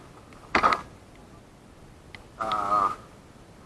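Gear being handled: a short clatter just under a second in, then a brief pitched sound about half a second long that falls slightly in pitch.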